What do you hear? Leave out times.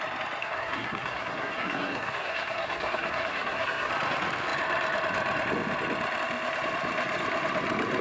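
Single-cylinder diesel engine of a two-wheel walking tractor running steadily as it pulls a trailer loaded with rice sacks.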